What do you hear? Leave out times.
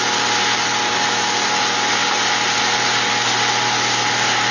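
Shredded okok (Gnetum) leaves frying in oil in a pan: a steady sizzle over a steady low machine hum.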